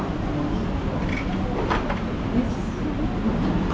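Eatery ambience: a steady low rumble with background voices, and a few light clicks from utensils and plates around the table.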